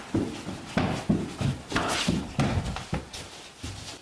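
Quick footsteps thudding on a hardwood floor, an irregular run of knocks.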